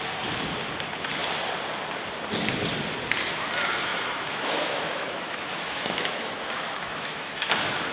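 Ice hockey play in a rink: scattered knocks and thuds of sticks, puck and bodies against the boards, about seven in all, over a steady hall noise with shouting voices.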